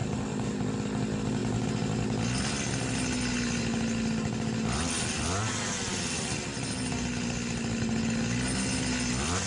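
Small two-stroke grass-trimmer engine running, idling steadily, then revved up and back down about halfway through and in a few quick throttle blips near the end.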